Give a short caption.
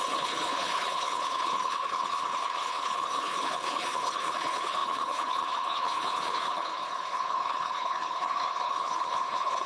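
Plastic rope factory machinery running steadily with a constant high whine.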